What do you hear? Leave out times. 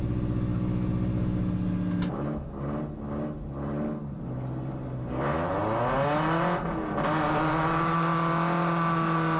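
Engine-swapped 1979 Toyota Corolla pulling away and accelerating.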